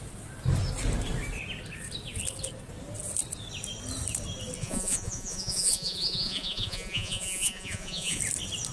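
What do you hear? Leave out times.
Birds singing.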